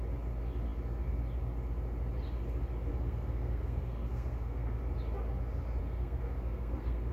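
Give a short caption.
Steady low rumble of background room noise, with a few faint soft handling sounds as fabric is pinned by hand.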